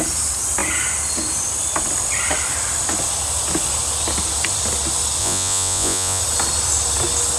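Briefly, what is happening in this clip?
A steady, high-pitched chorus of insects, with soft irregular footfalls on a wooden boardwalk beneath it.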